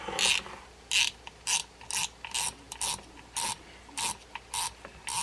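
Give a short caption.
Penn Spinfisher V 6500LL spinning reel's front drag being tightened by hand, its clicker giving sharp, even clicks.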